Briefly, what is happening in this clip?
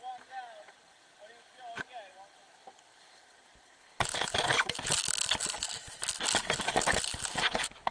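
Handling noise on a body-worn action camera.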